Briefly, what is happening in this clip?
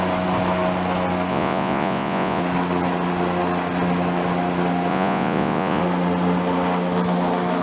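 Airboat's engine and open air propeller running steadily at cruising speed, a loud, even drone.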